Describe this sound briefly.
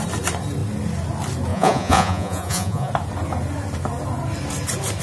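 Small knife cutting florets off a head of cauliflower on a plastic tray.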